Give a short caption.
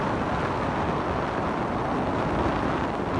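Steady wind rush over the microphone mixed with engine and road noise from a moving motorcycle.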